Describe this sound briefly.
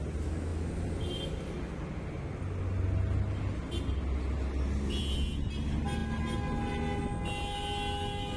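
Vehicle horn honking.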